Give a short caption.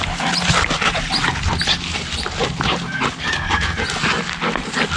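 A goldendoodle and a vizsla puppy play-wrestling: dog panting with irregular scuffles and rustles from their paws and bodies.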